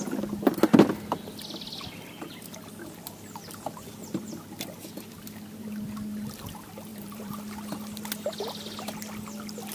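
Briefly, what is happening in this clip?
Clicks and knocks of a small snook being unhooked from an artificial lure with pliers in an aluminium boat.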